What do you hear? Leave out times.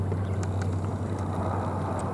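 Steady low engine hum, unbroken throughout, over a haze of outdoor noise.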